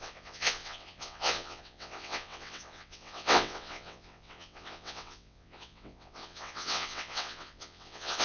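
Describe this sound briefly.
Plastic wrapper of a trading-card rack pack crinkling and crackling in irregular bursts as it is pulled open and handled.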